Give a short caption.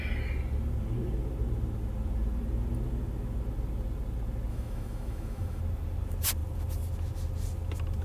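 Low steady rumble inside a car's cabin as it sits running, with a few sharp clicks.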